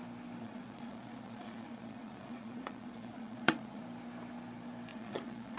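Scattered small clicks and ticks as a dog chews and tugs at a stuffed plush toy, one sharper click about three and a half seconds in, over a steady low hum.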